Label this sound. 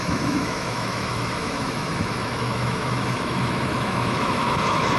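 background noise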